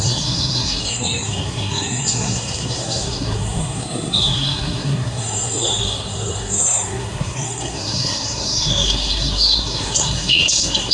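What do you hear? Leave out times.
Small birds chirping and calling, with short sweeping notes and quick trills, over a steady low background hum.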